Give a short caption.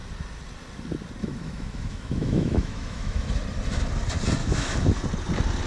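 A 4WD dual-cab ute drives up a soft sand track and passes close by.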